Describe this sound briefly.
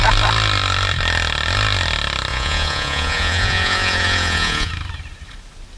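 Dirt bike engine running at low revs.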